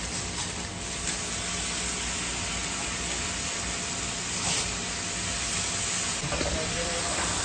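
Chicken sizzling with a steady hiss on the hot plate of a CUSIMAX electric smokeless grill, under the steady hum of the grill's built-in fan. A few light clicks come from the stainless steel tongs as the pieces are turned.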